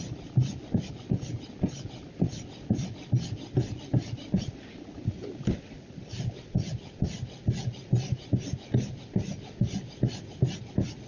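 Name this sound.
knife sharpener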